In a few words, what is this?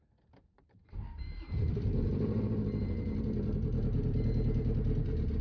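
car engine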